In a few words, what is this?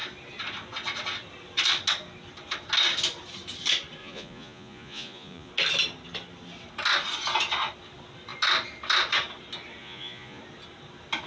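tape measure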